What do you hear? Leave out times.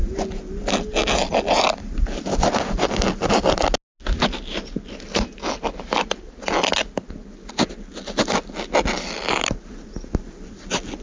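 Kitchen knife slicing through tomatoes and knocking on a cutting board: a quiet run of short, irregular cuts and taps, with a few longer scraping strokes.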